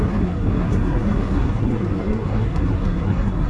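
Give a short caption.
KTM Duke motorcycle's single-cylinder engine running under way, its note rising and dropping a few times as the rider accelerates and changes gear, over the rush of wind and tyre noise on the helmet camera.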